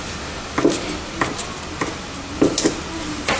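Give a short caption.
Light, irregular clicks and taps, about ten in all, as AA batteries and multimeter test probes are picked up, set down and handled on a paper-covered bench.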